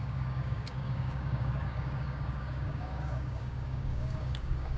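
A person eating and chewing, with a few short sharp clicks, over a steady low rumble that is the loudest thing heard.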